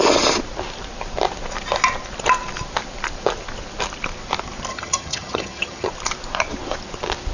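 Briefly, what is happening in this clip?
Close-miked eating of spicy boneless chicken feet and bean sprouts: wet, sticky chewing with many small crunches and mouth clicks.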